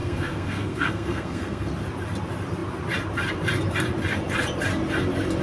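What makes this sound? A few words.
pastry brush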